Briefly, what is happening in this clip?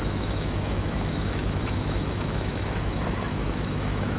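Steady, high-pitched chorus of forest insects, with a few faint ticks and a low hum underneath.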